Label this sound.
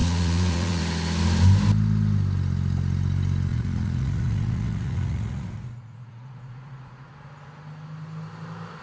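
car engine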